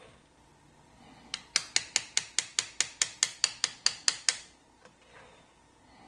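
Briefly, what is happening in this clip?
Engraver's hammer tapping a hand chisel as it cuts scrollwork into metal.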